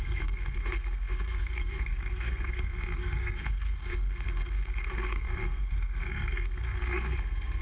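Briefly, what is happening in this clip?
Can-Am Renegade ATV engine running steadily as the quad rides a rough trail, heard from a camera mounted on the machine.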